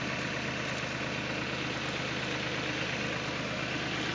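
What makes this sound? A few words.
tractor engine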